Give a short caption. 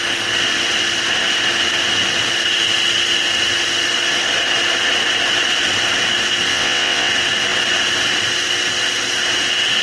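A Suzuki GSR750's inline-four engine running at a steady cruise with heavy wind rush over the camera. The pitch holds steady throughout, with no gear changes or throttle blips.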